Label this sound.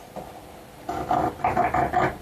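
scribe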